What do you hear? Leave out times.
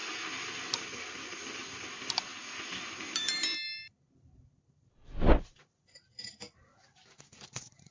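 Small 3-volt DC motor of a homemade battery milk frother whirring steadily as its wire whisk spins in a glass mug of coffee, with a few light ticks.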